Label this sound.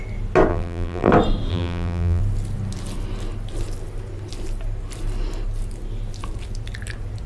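hand mixing food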